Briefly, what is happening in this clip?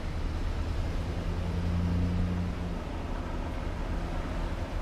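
A line of police SUVs and cars driving past, a steady low engine and tyre rumble.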